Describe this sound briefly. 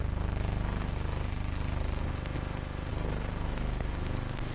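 Steady low hum and hiss of an old newsreel's film soundtrack between narration.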